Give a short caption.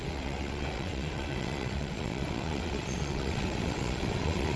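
Long mixed freight train of tank cars, boxcars, hoppers and gondolas rolling past: a steady rumble of steel wheels on rails.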